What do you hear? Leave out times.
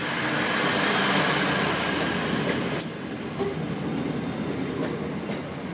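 Passenger train rolling past close by: a loud, steady rumble of wheels on rails with a few sharp clacks.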